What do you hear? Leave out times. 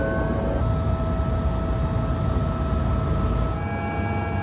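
Leonardo AW169 helicopter's twin turboshaft engines and transmission whining, heard inside the cabin.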